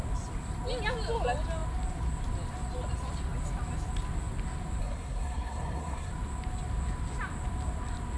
大安森林公園, 大安區, Taiwan - in the Park
in the Park, Traffic Sound